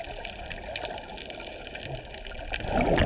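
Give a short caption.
Seawater sloshing and gurgling around a camera held at the water's surface as it dips in and out.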